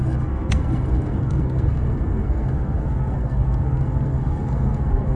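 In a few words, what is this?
engine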